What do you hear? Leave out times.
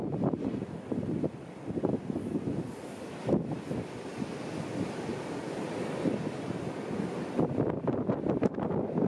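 Ocean surf: waves breaking and rushing, with wind, surging louder and softer in swells.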